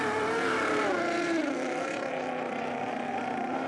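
Two-stroke racing outboard engines of several 750cc modified runabouts running at race speed as the boats pass close by, their notes dropping in pitch about one and a half seconds in.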